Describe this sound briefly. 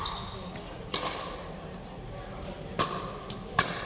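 Pickleball paddles striking a plastic ball in a rally: sharp pops at irregular intervals, a dozen or more, echoing in a gymnasium, with voices in the background.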